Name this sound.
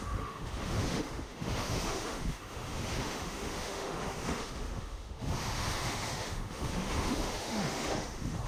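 skis on snow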